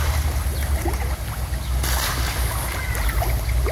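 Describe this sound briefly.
Wind rumbling on the phone's microphone over a catfish pond, with about five short splashes as catfish take thrown chicken intestines at the water's surface.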